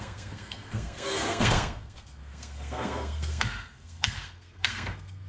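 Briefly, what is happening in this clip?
A run of sharp knocks with some scraping and clatter as the bolted rear axle bearing cover of a 1969 VW Beetle, its bolts already removed, is knocked loose from the rear brake backing plate.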